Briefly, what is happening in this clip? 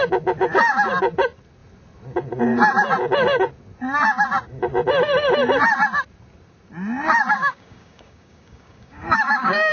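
Greylag goose calls.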